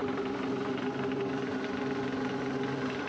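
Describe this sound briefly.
Small feed pellet mill driven by a 2 hp electric motor, running steadily under load as it presses mash into chicken feed pellets on the first of three passes.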